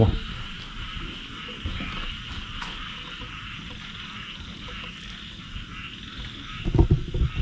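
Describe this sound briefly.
A dense chorus of frogs croaking steadily.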